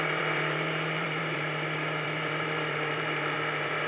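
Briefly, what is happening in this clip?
Motorcycle engine running steadily at cruising speed, heard from on the bike with road and wind noise.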